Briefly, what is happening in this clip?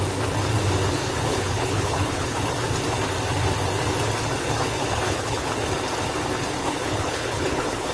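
Chicken pieces frying in a pan, sizzling and bubbling steadily in their juices, with a low hum underneath.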